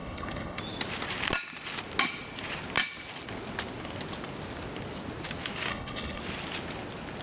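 Three sharp clicks with a short ringing after each, the first about one and a half seconds in and the others under a second apart, then a few fainter ticks.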